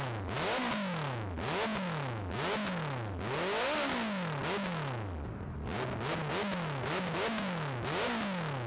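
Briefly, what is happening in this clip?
Honda CB650 inline-four engine revved through an aftermarket exhaust: one rise and fall.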